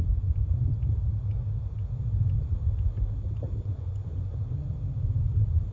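Low, steady rumble picked up by a camera held underwater, with faint ticks about twice a second.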